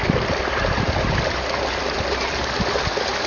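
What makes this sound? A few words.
stream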